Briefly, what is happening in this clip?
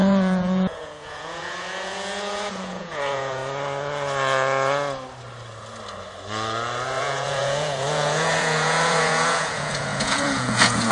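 Rally car engines revving hard on a gravel stage, pitch climbing and falling with each gear change and lift as the cars accelerate and pass close, with tyres scrabbling on the loose surface. The sound is loudest from about a quarter to half way in, drops sharply.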